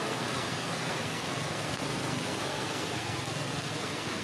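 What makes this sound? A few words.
ambient noise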